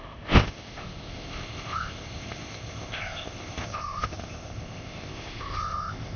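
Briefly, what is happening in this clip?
Kittens mewing faintly: about five short, high calls spread out.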